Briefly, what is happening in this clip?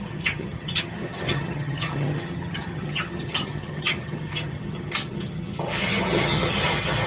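Close-miked eating by hand: wet chewing and lip smacks with many small clicks, as fingers squish rice into runny mustard gravy.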